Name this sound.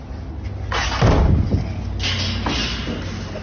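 thump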